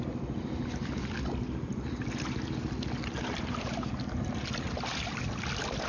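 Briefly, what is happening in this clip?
A fishing boat's engine running steadily with a low hum, with scattered knocks and rustles as the net is handled.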